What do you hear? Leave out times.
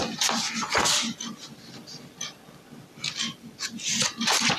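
Paper pages of a book rustling as they are turned and handled.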